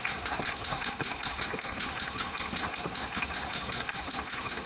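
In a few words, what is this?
model engine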